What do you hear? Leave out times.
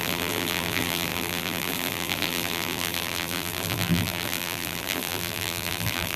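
Light rain falling steadily: a continuous hiss of drops on the wet street.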